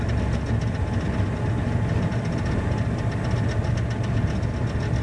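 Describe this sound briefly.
EMD G12 (Sri Lanka Railways Class M2) locomotive's two-stroke V12 diesel engine running steadily while under way.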